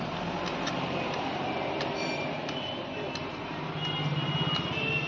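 Road traffic: a vehicle engine running steadily, growing louder about four seconds in, with a few light clicks over it.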